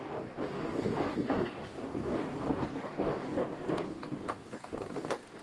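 Wind buffeting the microphone and the sea rushing past a sailboat's cockpit, with irregular clicking of a cockpit winch being cranked by hand to haul in a line while reefing the mainsail.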